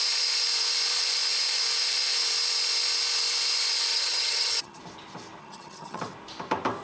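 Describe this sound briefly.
Benchtop drill press running steadily, spinning a brass guard blank chucked on a bolt to be turned and polished.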